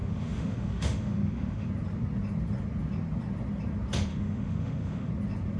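Ram 2500 pickup's engine idling with a steady low rumble. Two short sharp clicks come about a second in and again about four seconds in.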